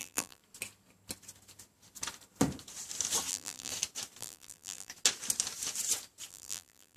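Four-week-old wire-haired miniature dachshund puppies eating raw minced meat from a plate: a run of quick wet smacks and clicks, with newspaper crinkling under their paws in two longer stretches.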